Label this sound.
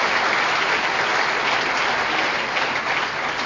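audience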